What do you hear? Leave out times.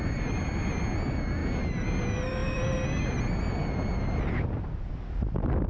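Strong wind rushing over the microphone during paraglider flight.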